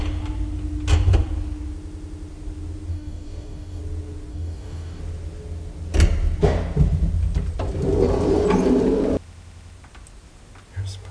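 Luth & Rosén elevator machinery running with a steady hum that stops about four and a half seconds in. Then come two clunks and a rushing, sliding noise that cuts off sharply, as the car halts and its door is worked.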